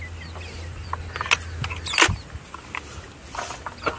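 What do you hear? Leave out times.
Handling sounds of a break-barrel air rifle being cocked and loaded.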